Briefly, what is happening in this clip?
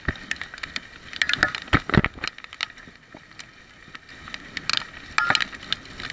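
Bicycle ridden on a wet road: irregular clicks and rattles from the bike over a low hiss.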